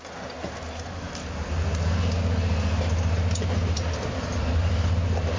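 Rock crawler buggy engine running steadily under load as the buggy climbs a vertical rock ledge, its low note swelling about one and a half seconds in and holding, with scattered light knocks over it.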